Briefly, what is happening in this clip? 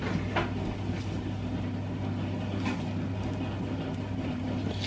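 A steady low hum with faint clicks of a metal spoon over a tray of cut squash and sweet potato.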